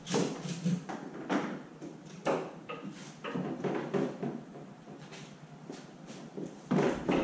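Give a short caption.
Irregular knocks, clunks and rattles of a Jeep Wrangler hardtop hung from ratchet straps being handled and shifted by hand.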